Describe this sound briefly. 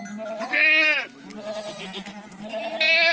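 Livestock bleating: three loud, quavering bleats.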